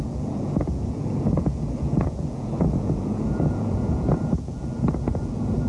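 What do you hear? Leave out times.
Wind rumbling on a camcorder microphone, a steady low rumble with irregular short knocks throughout.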